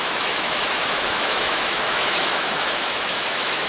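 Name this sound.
rain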